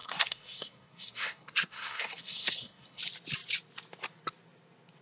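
Large diamond painting canvas rustling and crinkling as it is unfolded and handled, in a series of short crackly bursts that stop about four and a half seconds in.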